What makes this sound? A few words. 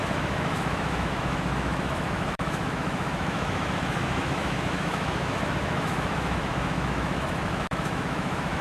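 ambient noise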